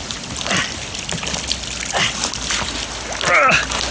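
Water trickling and dripping off a rusted iron safe door as it is hauled up out of the river by hand, with a brief vocal sound about three and a half seconds in.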